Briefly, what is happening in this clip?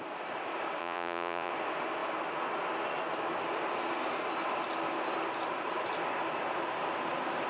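Norfolk Southern diesel freight train coming downgrade and passing close. The locomotives' engines and a steady high whine build in loudness as they approach.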